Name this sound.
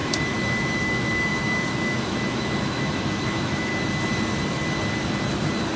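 machinery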